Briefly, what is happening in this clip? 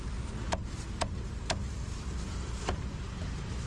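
A heavy steel cleaver chopping roast meat on a thick round wooden chopping block: five sharp knocks, irregularly spaced.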